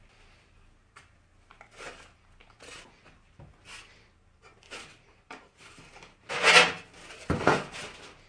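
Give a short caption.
Thin sheet metal being scribed, handled and folded by hand on a wooden bench: scattered scrapes and rubs with a few sharp clanks.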